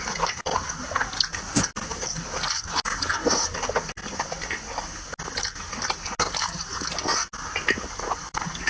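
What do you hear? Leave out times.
Close-up wet chewing and mouth smacks of a person eating curry and rice by hand, a steady run of small clicks.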